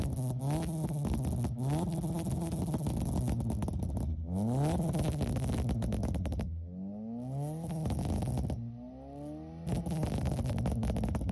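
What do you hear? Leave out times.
Suzuki Swift engine free-revved repeatedly through a custom exhaust, the revs climbing and falling again and again, with pops and crackles from the tailpipes.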